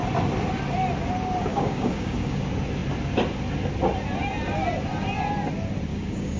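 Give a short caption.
Heavy truck diesel engine running with a steady low rumble.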